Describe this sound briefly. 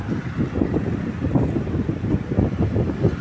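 Wind buffeting the microphone: a soft steady hiss.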